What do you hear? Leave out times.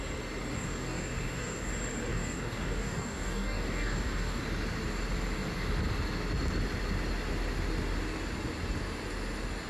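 Six-coach pair of Class 159 diesel multiple units running in along the platform, steady underfloor diesel engine noise mixed with wheels running on the rails. A thin high steady tone runs throughout.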